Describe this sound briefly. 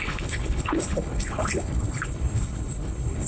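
Hooked snakehead thrashing and splashing at the surface of shallow, weedy water as it is reeled in, in short irregular splashes.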